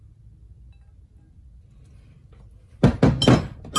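Large steel combination wrenches clanking against each other on a wooden bench: a quick run of several sharp metal knocks about three seconds in, after faint room tone.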